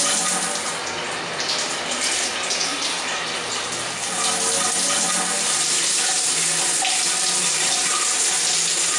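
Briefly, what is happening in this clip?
Shower running, water spraying steadily from a rain-style shower head.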